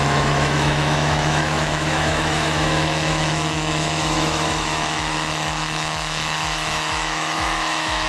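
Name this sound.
car engine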